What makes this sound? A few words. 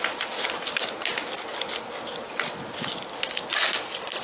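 wrapping paper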